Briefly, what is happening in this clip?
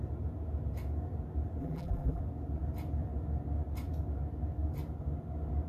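Steady low hum.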